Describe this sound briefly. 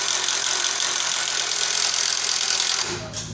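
Cordless power drill running steadily with a long bit boring into a timber post.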